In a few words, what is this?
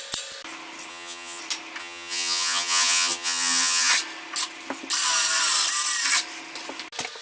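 power drill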